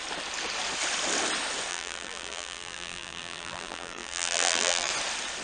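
Small sea waves washing and splashing, with two louder surges, one about a second in and one around four and a half seconds in, over a steady rush of water.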